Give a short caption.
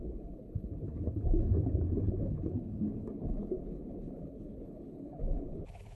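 A string of edited wild-animal sounds.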